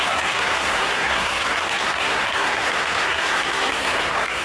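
A crowd applauding steadily, with dense clapping throughout.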